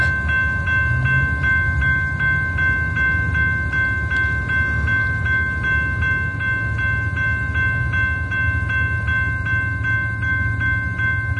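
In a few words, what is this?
train horn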